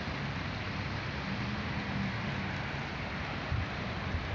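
Steady rushing of the Arrudas River's rain-fed water flowing down its concrete channel, mixed with the low hum of traffic. Two small knocks near the end.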